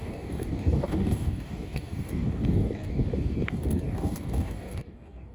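Wind buffeting the microphone as a gusty low rumble, with a few sharp clicks scattered through it; it cuts off suddenly about five seconds in.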